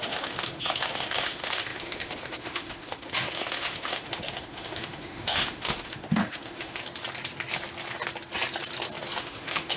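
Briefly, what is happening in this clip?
The plastic-foil wrapper of a Bowman Draft Super Jumbo card pack crinkles on and off as it is torn open and the stack of cards is pulled out.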